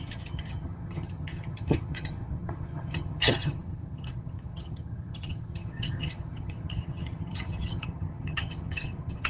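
Scattered small metal clicks and clinks from handling the sheet-metal furnace burner assembly while its spark and flame-sense electrode probe is fitted back into its clip, with one louder clack about three seconds in.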